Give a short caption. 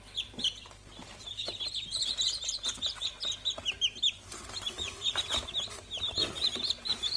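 Brahma chicks peeping, many high-pitched peeps overlapping in quick succession.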